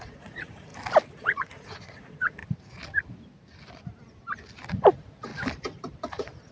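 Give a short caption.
Grey francolins dust-bathing in loose soil: soft, scattered scratching and rustling of earth.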